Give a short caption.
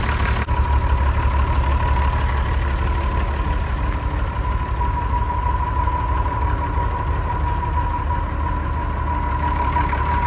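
Perkins 6.354 six-cylinder diesel in a TK Bedford truck idling steadily on its first run after sitting for over 20 years.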